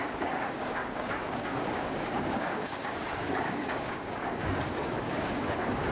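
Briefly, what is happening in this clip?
Sawmill log-handling conveyors running.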